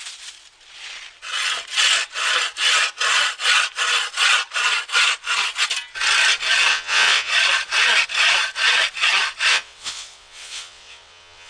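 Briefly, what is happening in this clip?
Wooden frame saw cutting through small logs.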